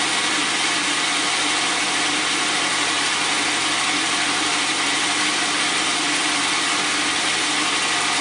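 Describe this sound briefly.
Bandsaw sawmill running with a steady, unchanging mechanical noise.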